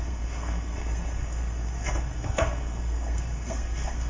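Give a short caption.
Light clicks and taps of push-on wire connectors being handled and pressed back onto terminals inside an espresso machine: a few scattered sharp clicks.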